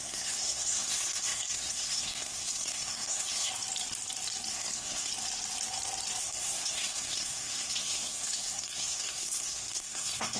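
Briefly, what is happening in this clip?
Kefir and cottage-cheese fritters sizzling steadily in hot vegetable oil in a frying pan, with scattered light taps and clicks of a fork against the pan as they are turned over.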